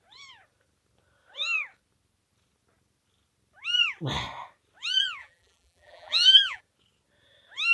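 Newborn Maine coon x elf sphynx kitten mewing: six short, high cries, each rising and falling in pitch, about one every second and a half, louder in the second half. A brief rustling thump comes about halfway through.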